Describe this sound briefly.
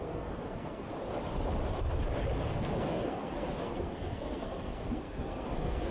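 Sea surf washing against a rock jetty, with wind buffeting the microphone.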